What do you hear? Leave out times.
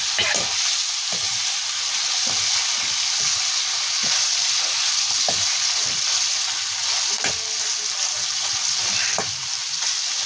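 Curry frying in hot oil in a pan, sizzling steadily as it is stirred, with scattered knocks of the spoon against the pan.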